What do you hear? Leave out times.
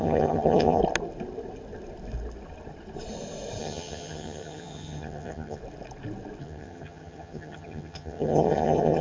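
Underwater scuba breathing through a regulator: three bursts of exhaled bubbles, with a hiss from the regulator on each inhale between them. A few sharp clicks.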